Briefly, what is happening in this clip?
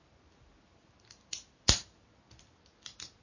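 Small Lego bricks handled and pressed together: scattered light plastic clicks.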